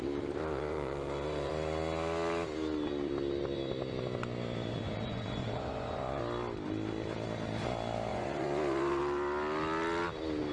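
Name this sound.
motorcycle engine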